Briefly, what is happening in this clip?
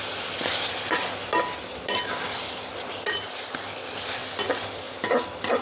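Spatula stirring raw marinated chicken pieces into hot masala in a frying pan, with irregular clicks and scrapes of the spatula against the pan over a steady sizzle of frying.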